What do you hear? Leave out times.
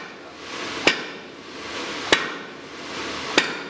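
Sledgehammer blows on a red-hot striking-anvil block, driving a drift through its hardy hole.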